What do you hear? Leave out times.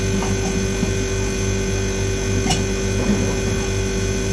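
Ice maker running: a steady electrical hum with a low drone, broken by a few light clicks and taps.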